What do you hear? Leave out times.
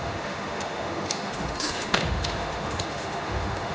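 A few light clicks and clinks.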